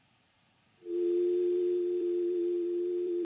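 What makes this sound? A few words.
dial tone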